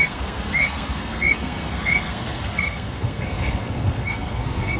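Hiroden low-floor articulated tram running past the stop with a steady low rumble. Over it, a short high chirp that rises and falls repeats about every two-thirds of a second.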